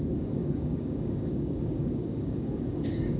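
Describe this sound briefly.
Steady low drone of an Airbus A320's engines and airflow, heard inside the passenger cabin in flight.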